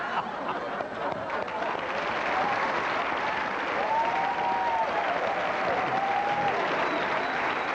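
Studio audience applauding and laughing after a joke's punchline, keeping a steady level throughout.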